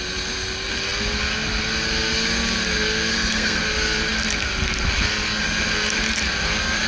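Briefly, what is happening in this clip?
Snowmobile engine running low and quiet.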